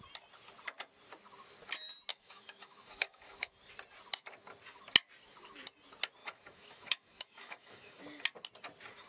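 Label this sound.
mechanical clicks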